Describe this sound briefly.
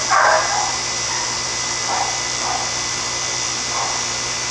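Steady high-pitched chirring of insects, with a few short soft sounds over it.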